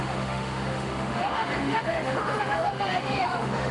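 An engine running steadily with a low drone, with several people talking over one another from about a second in.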